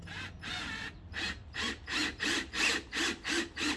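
Cordless drill working into a wooden frame joint, making a rhythmic ratcheting about three times a second that grows louder and more regular about one and a half seconds in.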